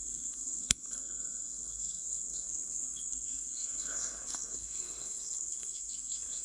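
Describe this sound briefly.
Steady high-pitched drone of insects along a jungle riverbank.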